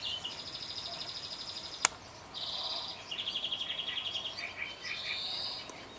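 Songbirds singing in a string of high, fast trills, one phrase of rapidly repeated notes after another, at a few different pitches. A single sharp click comes about two seconds in.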